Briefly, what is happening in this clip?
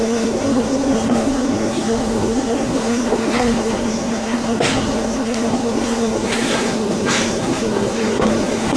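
A cardboard box and kraft paper coffee bags being handled: scattered taps, clicks and short paper rustles as the box lid is opened and a bag is lifted out. A steady low hum runs underneath.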